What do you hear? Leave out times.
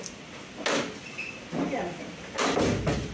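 Knocks and clatter of a knife and a wooden board being put down on a steel work table.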